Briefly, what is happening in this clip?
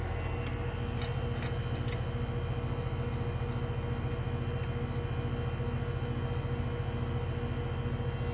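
Goodman heat pump outdoor unit running.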